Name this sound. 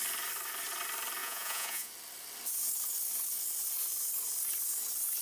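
grinder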